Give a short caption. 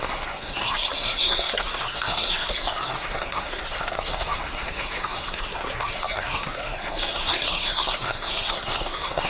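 Steady trickling of a stream, with occasional short bird chirps over it.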